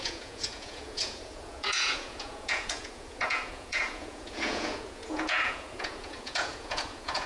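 Screwdriver undoing the power supply's mounting screws at the back of a desktop computer's steel case: irregular light clicks and ticks, a sharper one every second or two, over a faint steady hiss.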